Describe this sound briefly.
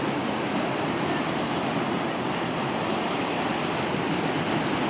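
Ocean surf at high tide: broken waves foaming and washing in over the sand and flat shore rock, a steady rushing wash that swells and eases only slightly.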